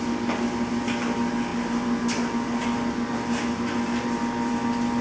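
A steady electrical or mechanical hum at one low pitch, with a few faint ticks and taps over it.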